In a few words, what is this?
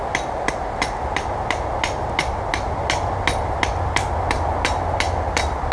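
hatchet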